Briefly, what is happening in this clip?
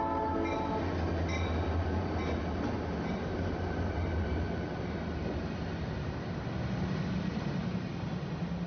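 Diesel freight locomotive approaching and passing with autorack cars: the engine rumble builds.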